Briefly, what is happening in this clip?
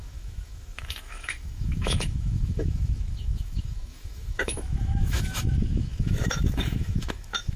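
Steel jaws of a four-jaw lathe chuck clinking against each other, the chuck body and the concrete floor as they are pulled out and set down: a scattering of sharp metal clinks over a low rumble.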